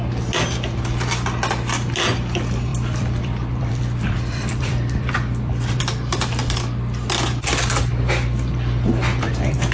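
Silicone spatula stirring Greek yogurt and blueberries in a bowl: an irregular run of small clicks and scrapes against the bowl, with the spatula spreading the frosting over the cake near the end. A steady low hum underneath.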